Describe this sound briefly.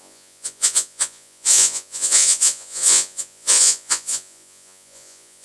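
Irregular sharp plastic clicks and clacks, about a dozen in small clusters, from a LEGO brick-built rifle being handled and readied to fire.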